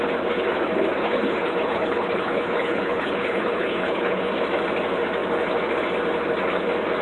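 Steady, unbroken rush of water, with a faint steady hum underneath.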